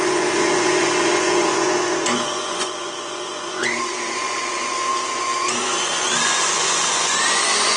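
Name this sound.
stand mixer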